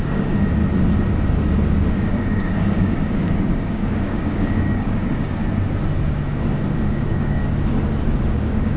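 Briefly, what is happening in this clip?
Running sound of a KiHa 75 diesel railcar heard from inside the cabin, from a seat over the engine.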